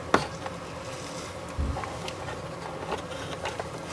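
Light handling clicks and a soft thump as the interior floor panel of a large-scale Shelby Cobra model is set into its chassis over the wiring, under a faint steady hum. There is a sharp click about a third of a second in and a soft knock near two seconds in.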